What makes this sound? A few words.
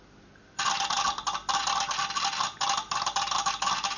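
relay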